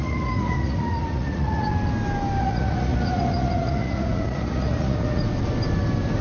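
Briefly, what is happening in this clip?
Fire tanker's siren heard from inside the cab over steady truck engine and road noise.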